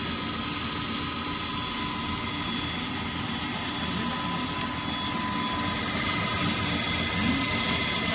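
Floating fish feed extrusion line running: a steady machine drone with several constant high whines over a low rumble, growing slightly louder over the last few seconds.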